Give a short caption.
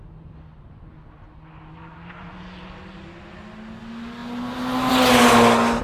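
A rally car on a tarmac stage approaching at speed.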